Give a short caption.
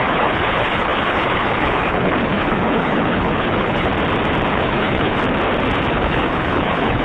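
Loud, steady wind rush over the microphone of a camera mounted on a vehicle driving along a road at speed.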